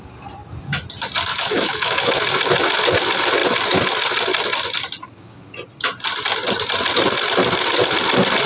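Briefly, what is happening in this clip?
Industrial lockstitch sewing machine stitching fabric.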